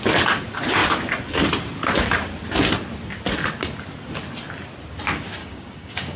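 Footsteps scuffing over a dusty, rubble-strewn floor, irregular and about two a second, with a sharp click about three and a half seconds in; the steps thin out after that.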